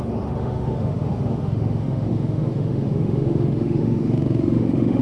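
An engine running with a low rumble, getting gradually louder toward the end.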